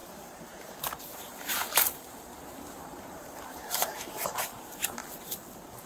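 Soft footsteps on a concrete walkway with the rustle and clicks of clothing and gear, heard through a body-worn camera: irregular short scuffs, the loudest about one and a half seconds in.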